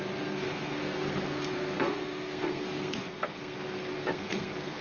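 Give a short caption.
Scattered sharp clicks and knocks, several in all, as a new 50 amp circuit breaker and its wires are handled and pressed into place in a metal breaker panel, over a steady machinery hum.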